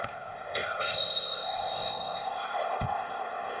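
Basketball arena crowd murmur with a referee's whistle blown in one long, high blast starting about a second in. A few sharp knocks from the court.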